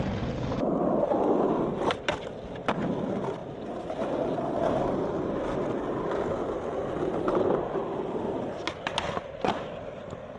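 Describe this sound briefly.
Raw skateboarding sound.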